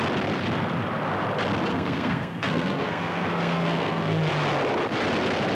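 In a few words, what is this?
explosions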